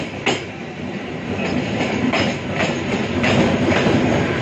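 Mumbai AC local EMU train passing close by: steady rolling noise of its wheels, with sharp clicks every second or so as they cross rail joints.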